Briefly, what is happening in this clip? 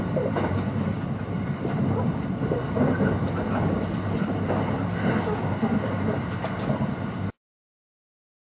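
Steady running noise heard inside a limited express electric train at speed, the wheels rumbling on the rails.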